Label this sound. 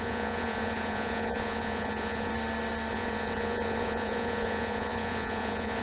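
electric motor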